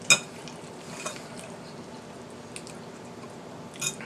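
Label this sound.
fork and bowl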